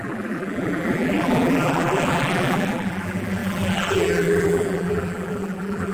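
Vehicles passing on a wet paved road: a car hisses past about two seconds in, and a second vehicle goes by around four seconds with a falling whine. Then a motorcycle engine hums steadily as it approaches.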